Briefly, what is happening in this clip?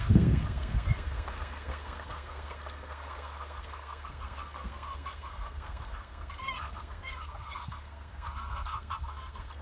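Geese honking repeatedly.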